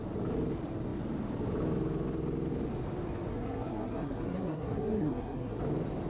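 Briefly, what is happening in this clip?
Sodi SR5 rental go-kart engine running hard, heard from the driver's seat, its note rising and falling repeatedly as the kart brakes and accelerates around the track.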